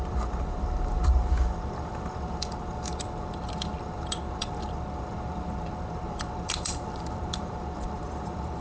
Sound effects > Objects / House appliances
FOLYProp-Blue Snowball Microphone, MCU Ink Cap, Open, Close Nicholas Judy TDC
An ink cap opening and closing.